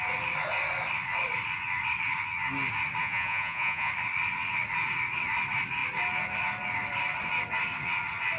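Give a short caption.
A dense, continuous night chorus of frogs and crickets calling all at once, steady in level.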